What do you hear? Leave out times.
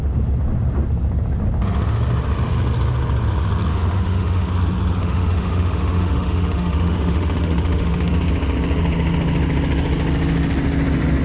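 Performance catamaran's engines running steadily under way: a low, even drone under a rushing hiss.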